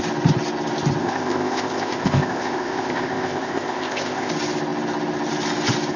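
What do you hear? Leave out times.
Steady mechanical hum with irregular soft knocks and rustles as fabric tote bags are handled and packed into a plastic storage tub.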